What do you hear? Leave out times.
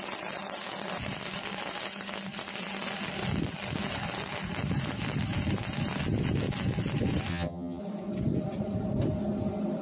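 Metalwork on a steel loader bucket: a steady machine hum.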